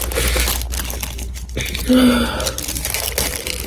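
Crinkling and rustling of the packaging and parts of a COVID-19 home test kit being handled, with light clicks and taps. A brief low hum about two seconds in.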